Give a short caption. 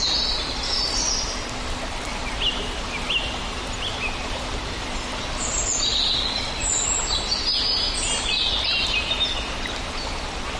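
Metal spoon stirring chopped dark chocolate into cream in a ceramic bowl.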